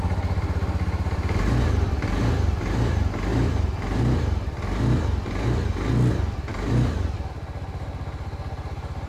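Honda Vision scooter's single-cylinder fuel-injected engine running after a restart, now that the cut power wire to its fuel injector has been reconnected and error 12 is cleared. Its throttle is blipped about eight times in quick succession before it settles back to a steady idle.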